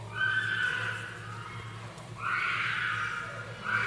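A young child's high-pitched crying: two drawn-out, wavering wails, the first just after the start and the second from a little past halfway, over a low steady hum.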